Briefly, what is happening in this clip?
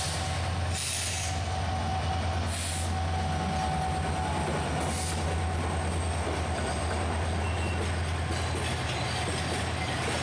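Diesel locomotive hauling a container freight train past at low speed, its engine a deep steady drone that grows louder as it approaches.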